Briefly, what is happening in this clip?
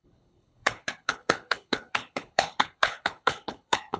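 Hands slapping roti dough back and forth between the palms to flatten it into a round.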